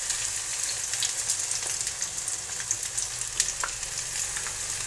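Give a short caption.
Noodle pakoras deep-frying in hot oil in a wok: a steady sizzle full of fine crackling pops.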